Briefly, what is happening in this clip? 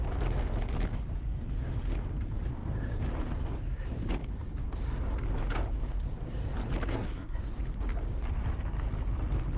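Wind buffeting the camera microphone as a mountain bike is ridden fast over a dirt track, with knocks and rattles from the bike on rough ground.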